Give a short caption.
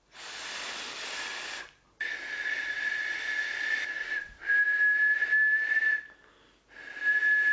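A beginner's two-finger whistle: five separate blows through fingers in the mouth. The first two are mostly a rush of breath.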